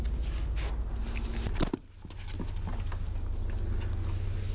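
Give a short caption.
Light clicks and scuffs of a toy poodle puppy's paws and a person's clogs on a wooden deck, over a steady low rumble on the microphone.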